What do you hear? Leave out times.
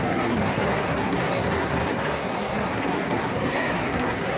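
High-speed corrugated-board flexo printer-slotter-die-cutter running in production. It makes a loud, steady mechanical din with a dense rapid clatter as boards are fed through the rollers.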